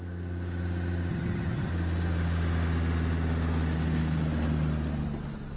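Land Rover Defender 130's Td5 five-cylinder turbodiesel driving past on a sealed road: a steady engine hum with tyre noise that swells over the first second, holds, then eases off near the end.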